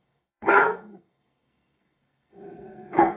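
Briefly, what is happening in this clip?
Large Doberman Pinscher barking in sharp single barks and quick runs of two or three.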